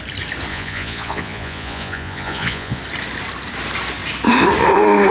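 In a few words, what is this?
oar in water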